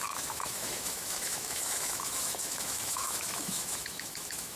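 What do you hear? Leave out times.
Whippet puppies scampering over grass strewn with dry fallen leaves, their paws and a person's footsteps rustling and pattering in the leaves. A few short high squeaks come through.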